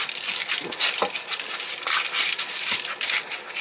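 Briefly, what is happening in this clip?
Hands pressing and rubbing a dry spice rub into raw steaks on a foam meat tray: an irregular run of small crackles and crinkles from the loose seasoning grains and the foam tray under the hands.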